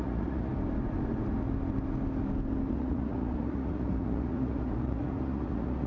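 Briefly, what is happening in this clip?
2020 Lotus Evora GT's supercharged 3.5-litre V6 running at a steady cruise with road noise, a constant engine hum holding one pitch.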